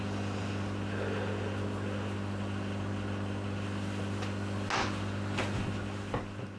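A steady low electrical hum, with one sharp knock about five seconds in and two fainter knocks after it; the sound fades out near the end.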